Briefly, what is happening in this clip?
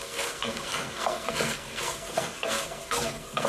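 Diced carrots and celery sautéing in hot oil, sizzling steadily while being stirred around the pot.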